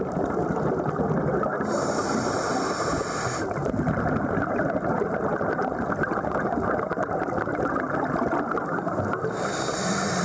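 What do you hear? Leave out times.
Underwater sound of a scuba dive heard through a camera housing: a steady muffled rumble of water and bubbles.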